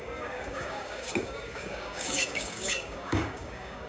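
A large curved knife chopping into fish on a wooden cutting block, two heavy knocks about a second and a half apart, with light metallic clinks and scraping between them.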